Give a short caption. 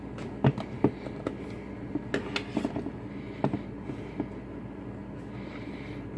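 Scattered small clicks and taps of plastic and a small screwdriver as the screwed-on battery cover on the back of a multimeter is undone and pried off.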